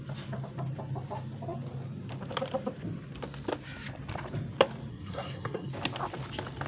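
Hens clucking in short, scattered calls inside a wooden wire-mesh coop, with a single sharp knock a little past the middle and a steady low hum underneath.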